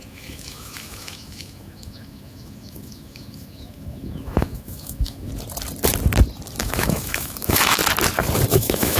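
Dry grass stems and twigs crackling and rustling close to the microphone as they are pushed aside, starting about halfway through with sharp, irregular crackles that grow denser and louder near the end.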